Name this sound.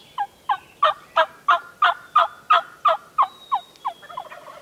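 turkey call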